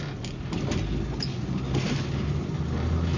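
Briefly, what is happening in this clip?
Narrow-gauge electric tram running on rails: a steady rumble of wheels on track with the hum of the traction motor rising and falling.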